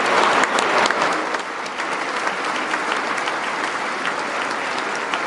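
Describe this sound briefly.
Large audience applauding without pause, dense overlapping clapping.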